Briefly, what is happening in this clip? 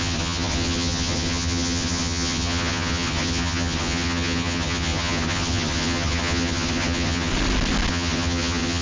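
Racing kart engines running hard on track, a steady drone whose pitch rises and dips a little through the corners, under heavy wind rush on the microphone.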